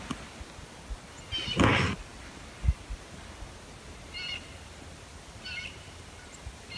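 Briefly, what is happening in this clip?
Mostly quiet.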